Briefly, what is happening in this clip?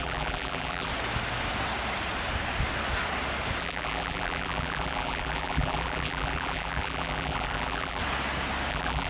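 Steady rain falling, with a few sharper single drops ticking now and then.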